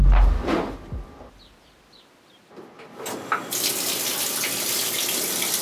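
Water running from a tap into a sink, coming on about two and a half seconds in and flowing steadily. Before it, a couple of deep booming hits fade away into near silence.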